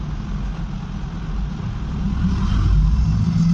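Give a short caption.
Steady background rumble and hiss, like distant traffic, with a few light clicks and several short high tones.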